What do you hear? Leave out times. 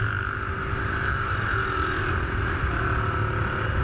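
Motorcycle engine running at a steady cruise, mixed with heavy wind rush on a handlebar-mounted camera.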